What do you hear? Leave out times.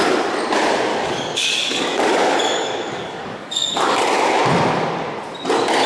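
Squash rally.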